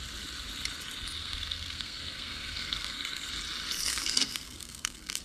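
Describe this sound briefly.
Steak sizzling steadily in a seasoned cast iron skillet.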